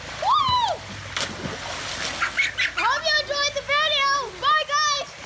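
A child gives a short high yell, then a splash as he drops off the end of a water slide into the pool about one and a half seconds in, followed by more splashing water. A child then shouts in a high, wavering voice for about two seconds.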